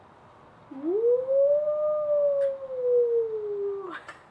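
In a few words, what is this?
woman's voice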